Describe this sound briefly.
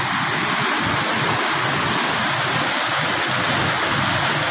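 Floodwater rushing loudly and steadily through the broken culvert pipes of a washed-out bridge.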